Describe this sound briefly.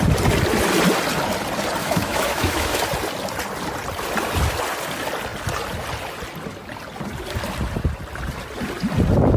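Water rushing and trickling along a sailboat's hull as it sails.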